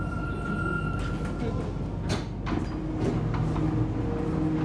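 Alstom NS-16 metro train running in a tunnel, heard from inside the driver's cab, slowing for a station. A steady high whine stops about a third of the way in, a few sharp clacks follow about halfway, and then a low steady hum.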